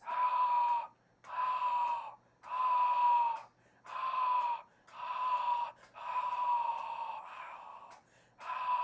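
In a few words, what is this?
man's voice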